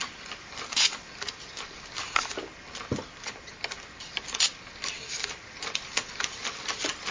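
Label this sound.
commutator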